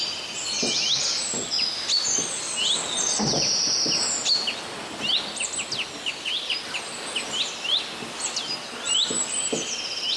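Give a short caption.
Birdsong over a steady outdoor hiss.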